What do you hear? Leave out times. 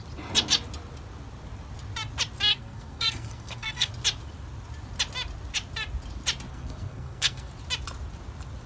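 Caged zebra finches calling: short, nasal beeping calls scattered throughout.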